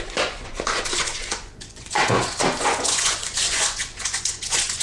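Plastic wrapper of a football trading-card pack crinkling and tearing as it is opened by hand, in irregular rustles with the loudest a little past two seconds in.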